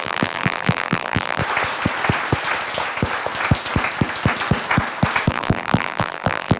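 Audience applauding, with one clapper close by giving loud, even claps about four a second over the general clapping.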